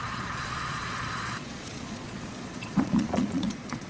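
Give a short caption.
Kitchen cooking sounds.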